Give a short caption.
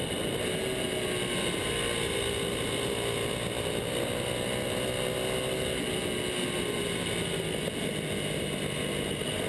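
Kawasaki KLX250SF's single-cylinder four-stroke engine through a Muzzy exhaust, pulling hard with its note rising and dropping again and again through the gears, under heavy wind rush on the camera.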